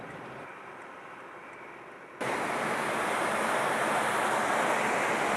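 Steady rushing noise from a moving car crossing a steel bridge: a quieter hiss that jumps suddenly to a loud, even rush about two and a half seconds in and holds.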